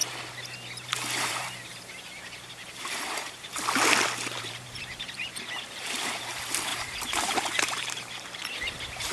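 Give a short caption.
A mixed flock of sanderlings, dunlin, white-rumped and semipalmated sandpipers calling excitedly with many short, high chirps while feeding.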